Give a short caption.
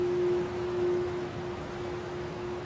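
Hand-held metal singing bowl sung by rubbing a wooden stick around its rim.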